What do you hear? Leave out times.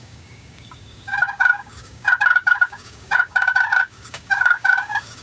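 Wild turkey calling close by.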